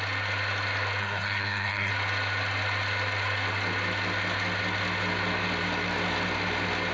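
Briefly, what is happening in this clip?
Milling machine running with a disc gear cutter cutting a tooth into a pinion shaft held in a dividing head.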